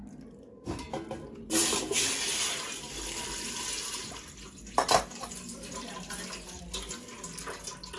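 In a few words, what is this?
pouring water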